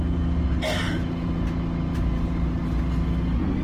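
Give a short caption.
Alexander Dennis Enviro200 single-deck bus heard from inside the saloon while under way.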